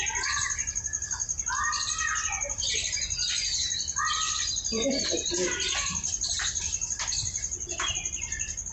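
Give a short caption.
Small birds chirping over and over, short rising and falling calls, over a steady high-pitched hiss.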